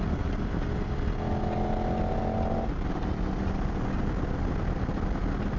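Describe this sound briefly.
2019 KTM 1290 Super Adventure R's V-twin engine with an SC Projects aftermarket exhaust, running under way on a ride. Its note steps up and falls back again and again with throttle and gear changes, over steady wind noise.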